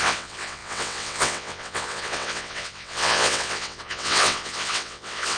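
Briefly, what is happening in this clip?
Wrapping crinkling and rustling in irregular bursts as a wrapped piece of a new dog harness set is unwrapped by hand.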